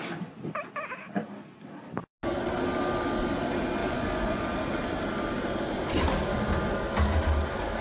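Robot vacuum cleaner running with a steady whirring hum and faint whine tones, starting about one and a half seconds in after a few soft knocks. A couple of dull low thumps come near the end.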